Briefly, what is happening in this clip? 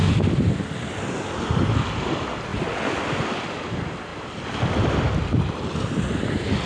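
Low sea waves breaking and washing up a sandy shore, swelling and fading in repeated surges, with wind rumbling on the microphone.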